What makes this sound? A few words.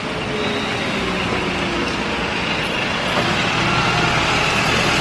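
bus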